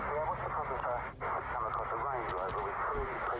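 A man speaking, his voice thin and narrow-sounding as if over a phone or radio line, over a steady low hum.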